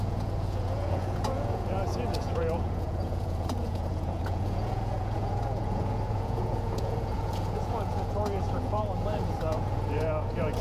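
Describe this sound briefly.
Small utility vehicle's engine running with a steady low drone as it drives along a rough trail, with occasional knocks and rattles from the bumpy ride.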